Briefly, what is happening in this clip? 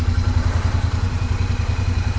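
Royal Enfield Interceptor 650's parallel-twin engine heard from the rider's seat while riding at low speed.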